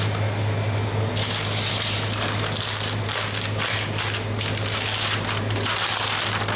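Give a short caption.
Paper and plastic wrappers of plates of tourage butter crinkling and rustling in repeated bursts as the plates are lifted and unwrapped. A steady low machine hum runs underneath.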